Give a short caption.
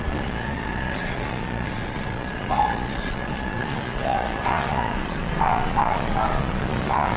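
A small dog barking in short, sharp yips, about a dozen in two bouts with a pause between, over the faint steady hum of an electric pet hair clipper.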